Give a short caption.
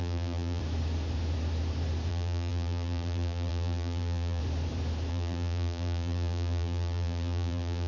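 Heavy farm machinery engine running at a steady speed: a loud, even low drone with a constant hiss over it that does not change.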